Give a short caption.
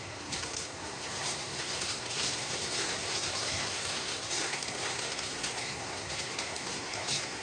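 Vacuum cleaner running with a steady motor hum and hiss, broken by frequent clicks and crackles like debris being sucked up.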